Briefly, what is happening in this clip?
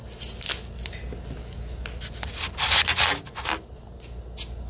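Plastic bag of gummy candy being pulled and torn open, the wrapper crinkling and tearing in several bursts.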